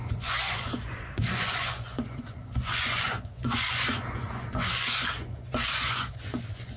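Sticky lint roller rolled back and forth over a cotton T-shirt: a run of faint rasping strokes about once a second, with a few light knocks.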